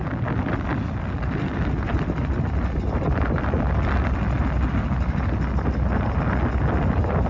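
Strong wind buffeting the microphone over the steady running of a small trawler's engine.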